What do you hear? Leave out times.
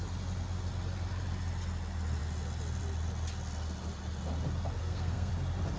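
Front-end loader's diesel engine running steadily close by with a low drone while it tips a bucket of soil into a pickup bed.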